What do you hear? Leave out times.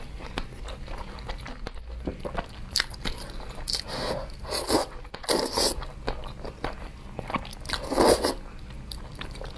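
Close-miked eating sounds of a person biting into and chewing braised pork belly: a steady run of short mouth clicks.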